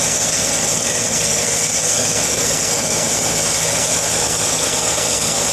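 Truck engine idling steadily, with a steady high hiss over it.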